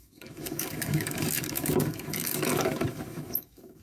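Hand-cranked credit card shredder's cutters chewing through a plastic bank card: a dense crackling and grinding for about three seconds, ending in a sharp click.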